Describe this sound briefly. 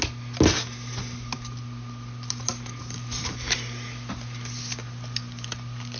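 Football trading cards being handled and flipped through: scattered light clicks and snaps.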